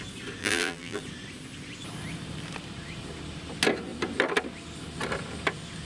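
Short plastic clicks and knocks from a toy garage's roll-up doors and a ball being handled, over a steady low background hum.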